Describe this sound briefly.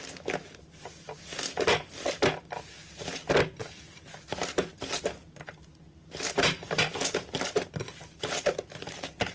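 Slime being squeezed and stretched by hand, crackling and popping with dense clicks.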